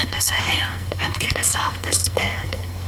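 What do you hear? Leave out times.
A person whispering, reading the story aloud in soft phrases with short pauses, over a steady low hum.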